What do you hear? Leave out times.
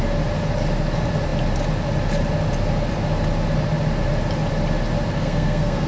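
Steady hum of an idling car heard from inside, with a few faint clicks.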